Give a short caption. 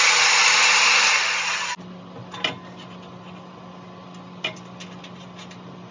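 Magnetic-base drill boring into the steel column of a shop press.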